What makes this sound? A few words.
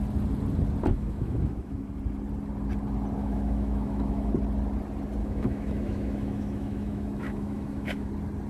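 car door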